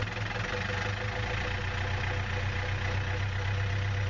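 Sailboat's inboard marine diesel engine idling steadily, heard up close in the engine compartment, running again after its clogged fuel lines were blown out and the fuel filter replaced.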